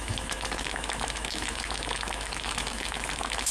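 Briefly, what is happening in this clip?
Rice porridge with oysters and maesaengi seaweed simmering in a pot: a steady run of small bubbling pops and crackles.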